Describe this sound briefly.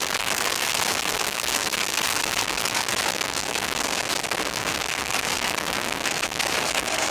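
Motorcycle running along a winding road, its engine under a steady rush of wind on the camera microphone. The sound is harsh and distorted because the camera's recording level was set a little too high.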